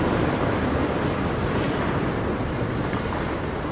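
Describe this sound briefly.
Ocean surf.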